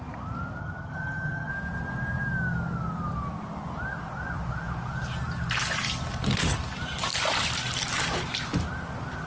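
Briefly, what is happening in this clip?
An emergency-vehicle siren wailing.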